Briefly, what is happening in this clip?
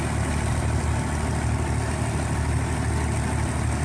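Massey Ferguson 35 tractor engine running steadily with a low note while pulling a mounted plough through the soil.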